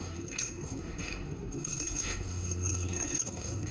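Light metallic jingling and clinking: a thin high ringing with a few sharp clinks, the loudest a cluster about two seconds in.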